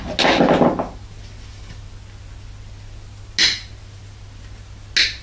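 A sudden loud burst of sound with a short rattle after it, then two sharp clicks about a second and a half apart.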